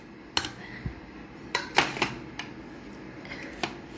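Stainless steel food container being handled and tilted: about six light metal clinks and knocks, several of them close together around the middle.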